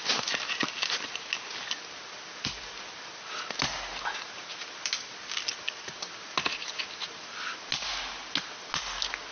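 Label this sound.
firewood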